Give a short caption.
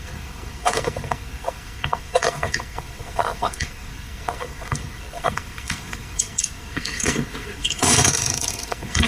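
Scattered clicks and knocks as the Sherline lathe's motor control box and its speed-control knob are handled.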